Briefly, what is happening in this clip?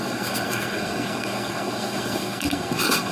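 Mostly quiet room tone with a steady low hum, broken by a few faint clicks and taps of fly-tying tools and materials being handled at the vise.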